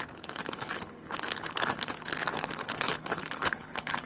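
Plastic zipper freezer bag crinkling and rustling in bursts as it is squeezed and kneaded by hand to break and mix raw eggs with cheese, meat and grits inside.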